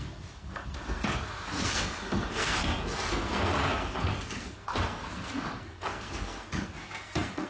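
Long straight edge drawn over freshly applied gypsum multi-finish plaster on a wall, flattening and filling the wet skim coat: a series of rasping scraping strokes, loudest about halfway, with a couple of sharp knocks later on.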